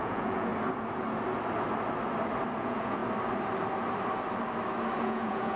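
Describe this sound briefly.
Alstom NS-74 rubber-tyred metro train approaching through the tunnel and running into the station: a steady, loud rumble with several whining tones from its running gear.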